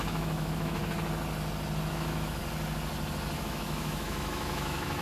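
Truck diesel engine running steadily under light load, heard from inside the cab at low road speed.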